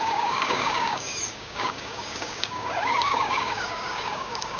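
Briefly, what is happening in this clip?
Electric motor and gear whine of a scale RC rock crawler, rising and falling several times with the throttle as it climbs snow-covered rocks, with scattered clicks and crunches from the tyres.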